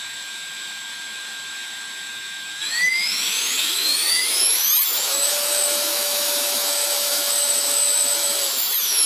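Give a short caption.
XRP 70mm 14-blade electric ducted fan with a Cyclone Power 2800 kV inrunner motor on a 4S LiPo, run up on the bench.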